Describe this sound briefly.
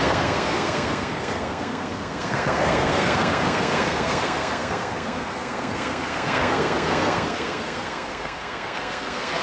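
Ocean surf.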